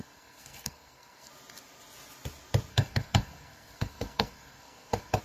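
Ink pad tapped again and again against a clear stamp mounted on an acrylic block to ink it: sharp plastic taps in three quick runs of three or four, the first run starting about two and a half seconds in, after a few faint clicks.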